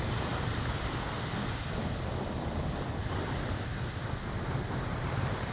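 Ocean surf breaking steadily on the beach, with wind buffeting the microphone in a low rumble.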